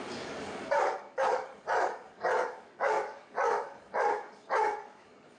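Golden retriever barking eight times, evenly spaced at about two barks a second, counting out its answer to "seven plus one".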